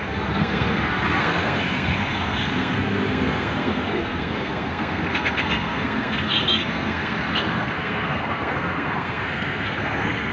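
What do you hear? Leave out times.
Road traffic passing.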